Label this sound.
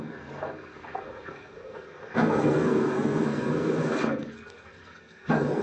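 pressure washer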